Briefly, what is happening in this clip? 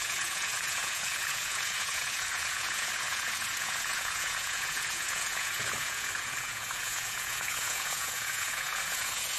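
Chicken pieces frying in very hot oil in a non-stick frying pan.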